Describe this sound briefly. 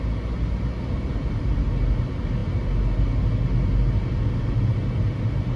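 Car driving on city streets, heard from inside the cabin.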